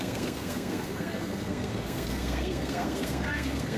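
Outdoor pedestrian-street ambience with indistinct voices of passers-by. Wind buffets the microphone from about two seconds in until just before the end.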